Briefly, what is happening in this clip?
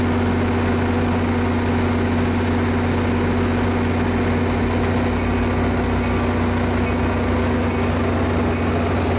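Diesel locomotive's engine running steadily at close range, a deep hum with steady pitched tones.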